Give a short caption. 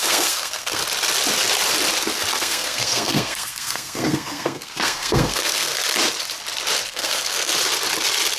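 Clear plastic packaging bag crinkling almost without pause as hands pull it open and handle it.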